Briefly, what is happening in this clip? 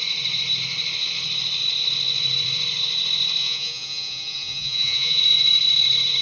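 Bandsaw resawing a board into thin quarter-inch planking stock: a steady high whine of the blade cutting through the wood.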